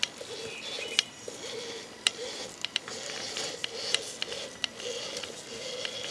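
Electric motor and gears of a radio-controlled scale rock crawler whining at low speed, the pitch wavering up and down with the throttle, with scattered sharp clicks as it crawls over rocks.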